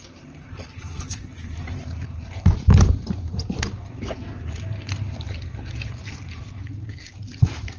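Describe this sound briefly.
Soaked, softened bars of soap squeezed and kneaded in gloved hands over a basin of water: small wet crackles and squishing.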